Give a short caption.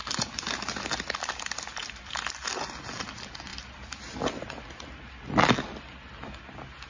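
Plastic packaging crinkling and rustling as it is handled and opened.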